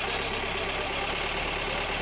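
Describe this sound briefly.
Engine running steadily at idle, an even, unbroken drone.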